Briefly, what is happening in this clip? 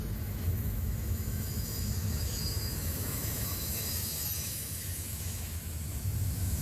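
Double-stack intermodal container train rolling past at close range: a steady low rumble of the well cars' wheels on the rails.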